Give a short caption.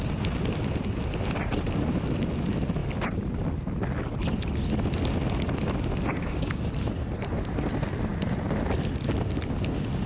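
Steady wind rush and low rumble on the microphone of a moving scooter, with faint ticks scattered through.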